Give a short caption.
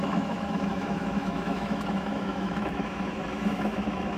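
Keurig brewer running through a brew cycle, its pump giving a steady hum as hot water dispenses into a glass tea tumbler.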